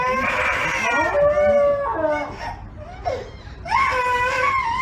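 A large husky-type dog howling in long, wavering calls, in two bouts with a short lull around the middle.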